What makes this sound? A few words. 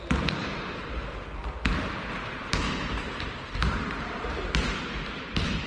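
basketball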